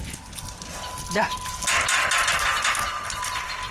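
Young lion cubs scuffling and tussling in their enclosure: a low rumble, then from about halfway a rush of scrabbling, rustling noise full of small clicks.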